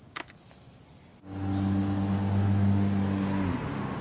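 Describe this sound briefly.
A motor running with a steady low hum and hiss.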